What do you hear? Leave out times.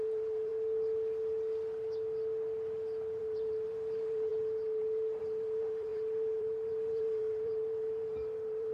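Frosted quartz crystal singing bowl being rimmed with a wand, holding one steady pure tone with a slight slow waver in loudness.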